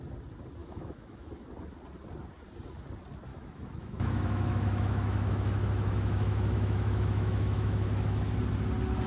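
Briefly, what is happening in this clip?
A Yamaha UF-33 cruiser's Volvo Penta KAD43 diesel running at speed with a deep, steady drone, mixed with the rush of hull spray and wind on the microphone.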